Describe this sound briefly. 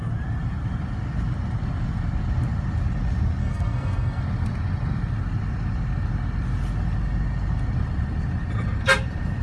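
Steady rumble of a moving road vehicle heard from on board.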